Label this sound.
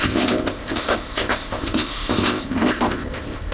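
clicks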